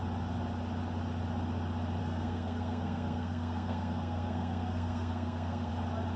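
An engine idling with a steady, unchanging low hum.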